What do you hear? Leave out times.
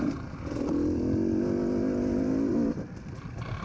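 Off-road motorcycle engine under way, revving up and down in repeated bursts of throttle as the bike climbs a rough dirt and rock trail.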